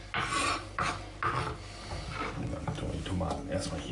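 Kitchen knife chopping cherry tomatoes on a wooden cutting board: three sharp knocks of the blade on the board in the first second and a half, then irregular rubbing and scraping of the knife across the board.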